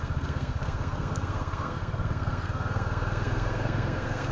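Royal Enfield Hunter 350's single-cylinder engine running steadily as the motorcycle cruises along the road.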